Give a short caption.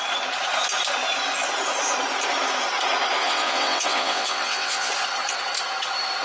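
Metro train running between stations.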